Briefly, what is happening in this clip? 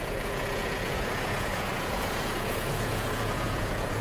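Mitsubishi Triton pickup's engine running at low revs as it crawls down a rutted sandy track past the microphone.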